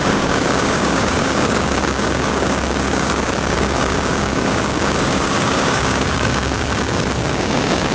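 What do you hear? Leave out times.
De Havilland Tiger Moth's Gipsy Major four-cylinder engine and propeller running steadily in flight, heard from the open cockpit with the slipstream rushing past.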